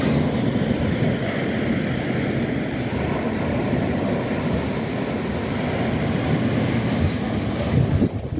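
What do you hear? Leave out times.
Steady wash of sea surf breaking on the beach, mixed with wind on the microphone.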